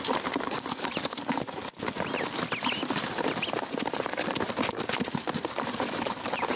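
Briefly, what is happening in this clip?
A crowd of ducklings peeping steadily, with a busy clatter of their bills pecking at a metal dish.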